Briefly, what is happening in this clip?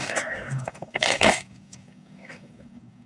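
A paper mail envelope being opened and the index cards inside slid out and handled: short irregular bursts of paper rustling and tearing.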